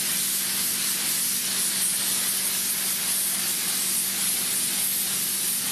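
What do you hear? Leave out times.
Compressed-air gravity-feed paint spray gun hissing steadily as it sprays engine paint. A steady low hum runs underneath.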